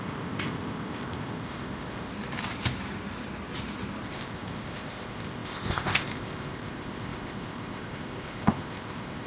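Lumps of cornstarch crunching and crumbling: a handful of short, separate crunches, the loudest about five and a half seconds in, over a faint steady hum.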